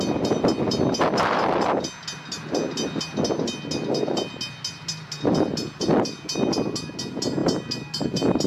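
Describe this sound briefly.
Mechanical level-crossing bells ringing with rapid strikes.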